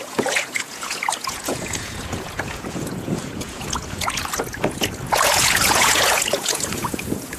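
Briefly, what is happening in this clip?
Water splashing and sloshing against a kayak hull as a hooked carpet shark is brought up to the surface alongside.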